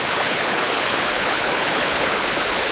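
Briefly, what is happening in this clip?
Steady rushing of a nearby mountain creek, an even wash of water noise.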